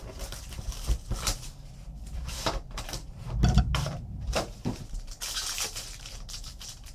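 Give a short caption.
A clear plastic trading-card pack wrapper crinkling as it is handled and torn open, mixed with clicks and knocks of cards and boxes handled on a table.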